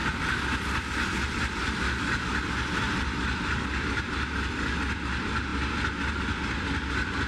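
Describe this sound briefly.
GE C30-7 diesel-electric locomotives passing slowly at close range, their V16 diesel engines running with a steady loud rumble.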